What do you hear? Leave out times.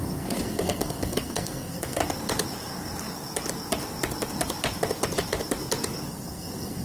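Typing on a laptop keyboard: light key clicks in quick, uneven runs, with short pauses between them.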